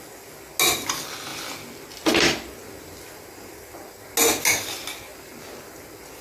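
Metal ladle knocking and scraping against the pressure cooker while cooked rice is turned over: three distinct knocks about a second and a half apart, the last one doubled.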